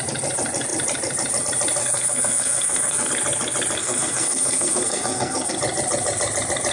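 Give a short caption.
Small homemade single-cylinder steam engine running fast on its first run.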